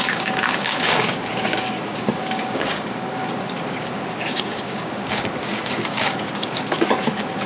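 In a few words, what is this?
card pack wrapper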